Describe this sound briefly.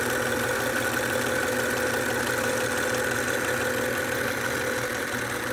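White Series 77 Rotary sewing machine running steadily at speed, stitching cotton fabric with the stitch lengthened.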